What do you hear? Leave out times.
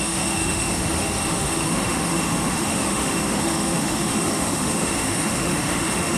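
Aircraft turbine engine running steadily: a constant high whine with several tones over an even rushing roar.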